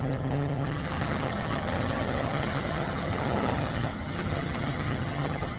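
Large tracked drum wood chipper running steadily under load as a crane feeds it logs, wood being chipped and blown out the discharge chute. The engine hum is joined by a rougher chipping noise from about a second in, with a brief dip in level near the end.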